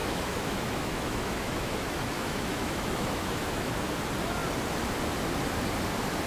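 Steady, even noise of surf breaking and washing up over the shallows at the water's edge.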